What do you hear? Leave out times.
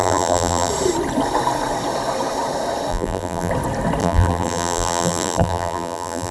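Scuba diver breathing through a regulator underwater.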